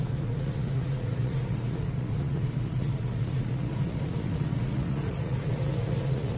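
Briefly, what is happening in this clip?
A pressure washer running steadily, its engine hum under the hiss of water jetting from a spinning surface cleaner onto concrete.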